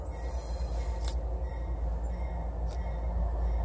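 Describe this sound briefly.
Steady low rumble of an approaching CSX freight train led by GE ES40DC diesel-electric locomotives.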